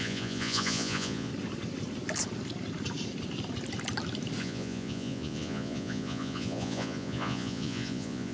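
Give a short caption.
Water splashing, trickling and dripping as a woven bamboo fish scoop is dipped into and lifted out of shallow muddy water, in short irregular splashes over a steady low background noise.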